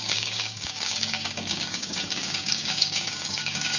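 Cumin and mustard seeds crackling and sizzling in hot oil in an iron kadhai: a steady frying hiss dotted with many small pops. This is the tempering (phodni), the sign that the oil is hot enough and the cumin has crackled well.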